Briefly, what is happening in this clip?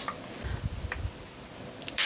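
Hard plastic clicks and taps as blade pieces are pushed into a Disney Legacy lightsaber hilt.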